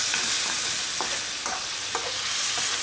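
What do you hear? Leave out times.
Chicken pieces and sliced patola (sponge gourd) sizzling in an oiled wok while a wooden spatula stirs them, with scattered light taps and scrapes of the spatula against the pan.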